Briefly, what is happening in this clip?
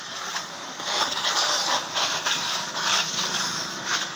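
Car seats being cleaned.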